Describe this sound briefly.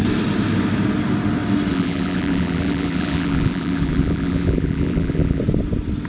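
TerraGator floater applicator's diesel engine idling.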